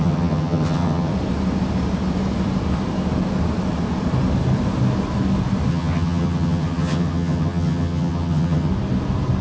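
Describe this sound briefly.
Tram running along its track: a steady low rumble with scattered sharp clicks and a faint steady whine.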